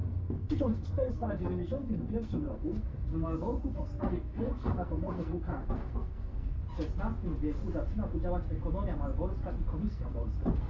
Malbork, Poland, tourists train
short tour on tourist train
13 August 2014